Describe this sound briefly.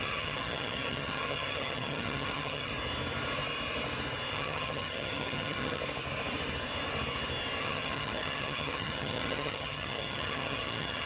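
Electric hand mixer running steadily, its beaters churning mashed sweet potato and milk into pie filling. It gives a continuous motor whine with several held high tones.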